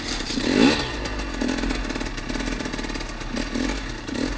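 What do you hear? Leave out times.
Dirt bike engine revving in short repeated bursts, its pitch rising and falling with each blip of the throttle.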